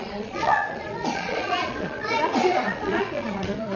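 Several people talking over one another, children's voices among them, with a few short sharp clicks in the chatter.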